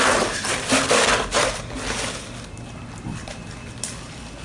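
Hands pressing and kneading clear slime mixed with instant snow against a tabletop: scattered squishing and rubbing noises for the first two seconds or so, then quieter handling with one short click about four seconds in.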